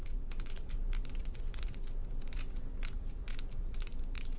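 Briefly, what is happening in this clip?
Long fingernails scratching and rubbing over a black bumpy rock close to the microphone: a dense, continuous run of quick crackly scrapes and clicks. A steady low hum runs underneath.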